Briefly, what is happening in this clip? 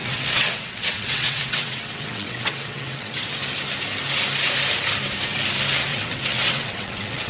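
Aluminium foil crinkling in several long bursts as a sheet is pulled from the roll, torn off and pressed down over a steel cooking pot.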